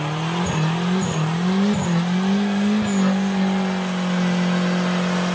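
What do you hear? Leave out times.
Turbocharged 4G64 four-cylinder in a 1987 Chrysler Conquest doing a burnout, held at high revs over the screech of its spinning rear tyres.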